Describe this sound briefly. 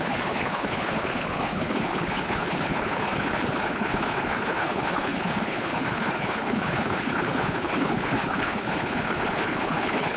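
Small forest stream running over rocks in shallow rapids: a steady rush of water.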